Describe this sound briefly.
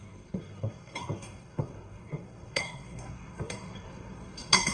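Metal spoons clinking and scraping against bowls as children scoop up rice, in scattered, irregular taps, some ringing briefly.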